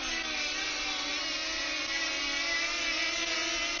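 DJI Flip drone hovering in place, its propellers giving a steady whir of several wavering tones that shift in pitch near the start. The drone is holding still at the end of a direction-track recording, just before it flies back on its own.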